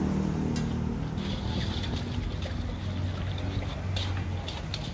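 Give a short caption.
Steady low mechanical hum with a constant pitch, with scattered light clicks and knocks over it.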